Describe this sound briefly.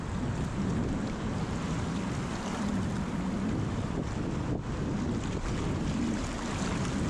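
Rushing river water around a kayak.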